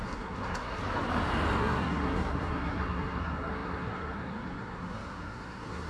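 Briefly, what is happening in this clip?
City street traffic: cars passing with a steady hum.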